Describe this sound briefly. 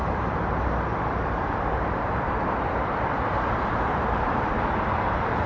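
Steady road traffic noise: a continuous wash of passing vehicles' tyre and engine noise.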